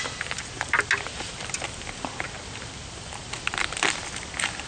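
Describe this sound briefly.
Hands working a halved beer can down into dry leaf litter and soil: crunching and crackling of leaves and earth.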